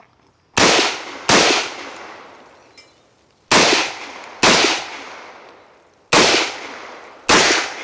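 AR-15 rifle fired in three pairs of shots, the two shots of each pair under a second apart and a couple of seconds between pairs, each shot trailing off in a long echo. The pairs are double taps, two shots per target.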